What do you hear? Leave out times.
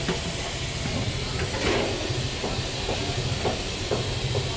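Busy eatery kitchen.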